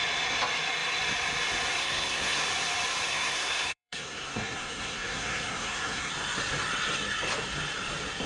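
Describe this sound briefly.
Standing steam locomotive giving off a steady, loud hiss of escaping steam. After a cut, a departing steam-hauled train rolls past with a rhythmic clicking that comes faster as it gathers speed.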